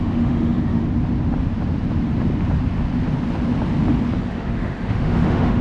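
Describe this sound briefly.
Wind rushing over the camera microphone during a parachute canopy descent, a steady rush that swells and eases.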